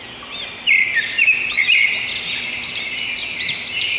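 Small birds chirping in the background, a quick run of short high chirps starting about a second in and continuing throughout.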